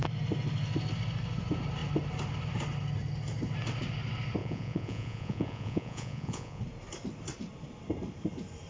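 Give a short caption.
Diesel train pulling away: a Class 68 diesel locomotive's engine rumbles, fading steadily as it moves off. The Mark 5A coaches' wheels click over the rail joints at a steady rhythm, clearer as the engine noise dies down.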